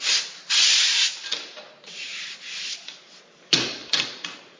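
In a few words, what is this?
pole sander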